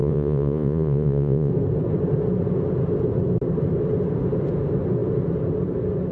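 Steady rumble of a car driving along a road, engine and tyre noise, with a brief drop-out about three and a half seconds in; it begins to fade near the end.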